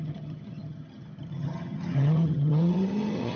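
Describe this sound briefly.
Off-road buggy's engine revving up and dropping back again and again under load as it drives through mud and over dirt mounds.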